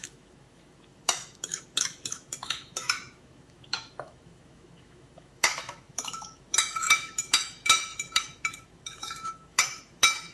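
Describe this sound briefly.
Wooden spoon scraping mashed banana off a ceramic plate into a metal saucepan: a run of sharp clinks, each ringing at the same pitch, with a few louder knocks near the three-quarter mark.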